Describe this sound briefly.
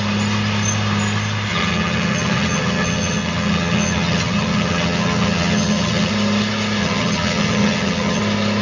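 Tracked forestry mulcher running steadily at high revs.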